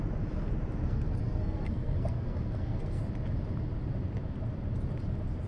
Grünau, Berlin, Deutschland - autumn Sunday at the pier
freighter passing by, gentle waves lapping, people waiting for the ferry
(Sony PCM D50, Primo EM172)
16 October, 13:50